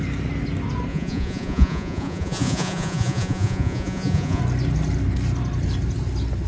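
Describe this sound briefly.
Rural outdoor ambience.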